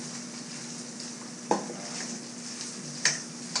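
Cooked rice sizzling in a hot wok as a metal spoon stirs it, over a steady low hum. Sharp clinks against the wok come a little under two seconds in, the loudest, and twice more near the end.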